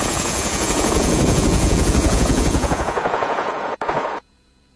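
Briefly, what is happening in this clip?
Helicopter close by.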